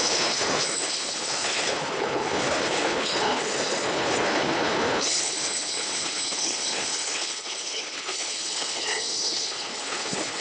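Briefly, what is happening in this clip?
BNSF intermodal freight train rolling past, a long string of highway trailers on flatcars. Its wheels squeal in high, drawn-out tones over the steady rumble and clatter of the cars.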